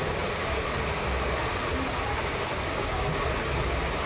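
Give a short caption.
Steady low rumbling background noise with an even hiss above it, with a few faint light ticks.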